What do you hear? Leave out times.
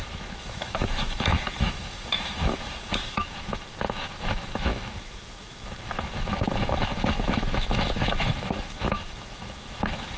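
A long butcher's knife is cutting New York strip steaks from a beef short loin on a plastic cutting board. Soft cutting strokes and handling noise run under scattered sharp knocks where the blade or a steak meets the board.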